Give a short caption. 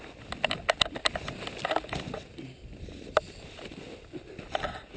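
A person scrambling through an icy stream crossing: boots splashing and crunching through snow and breaking ice, with waterproof jacket rustle and scattered knocks close to the microphone.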